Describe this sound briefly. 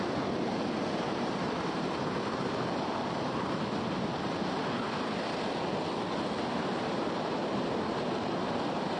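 RS-25 liquid-hydrogen rocket engine firing on a test stand: a steady, unbroken rush of exhaust noise heard from a distance, even in level throughout.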